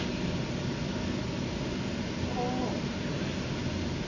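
Steady low rumble of hospital room air handling and equipment, with a sharp click right at the start and a brief faint pitched sound a little before three seconds.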